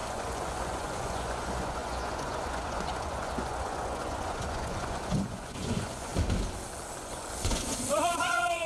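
Steady outdoor noise, then a few knocks of the mountain bike's tyres and the rider's feet on the plywood ramp. Near the end comes a short shout from the rider that rises and falls in pitch as he rolls in.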